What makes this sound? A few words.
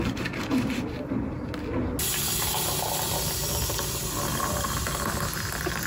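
pouring water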